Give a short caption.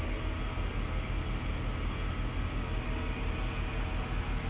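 A mobile crane's diesel engine running steadily as it hoists a precast concrete bridge girder, a constant low rumble under a steady hiss.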